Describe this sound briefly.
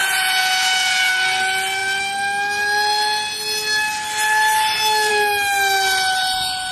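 Whine of a flying wing's NTM 2200kv brushless motor spinning a 6040 two-blade propeller in flight.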